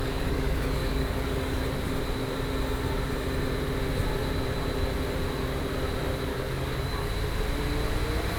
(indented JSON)
{
  "title": "Taipei, Taiwan - On the train",
  "date": "2012-10-25 15:03:00",
  "latitude": "25.07",
  "longitude": "121.55",
  "altitude": "10",
  "timezone": "Asia/Taipei"
}